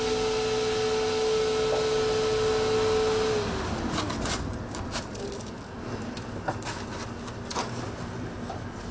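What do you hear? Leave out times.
Small electric fan of a waffle cooling stand humming with a steady tone.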